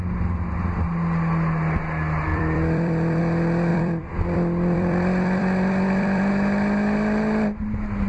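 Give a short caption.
Mini R59 John Cooper Works' 1.6-litre turbocharged four-cylinder running hard through an Akrapovic exhaust, heard onboard on a hot lap. The engine note climbs under full throttle and drops back at several short breaks for gear changes and lifts.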